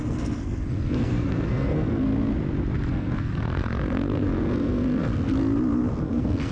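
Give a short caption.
Motocross bike engine heard close from on board at race pace, its pitch climbing and dropping again several times as the rider works the throttle and gears.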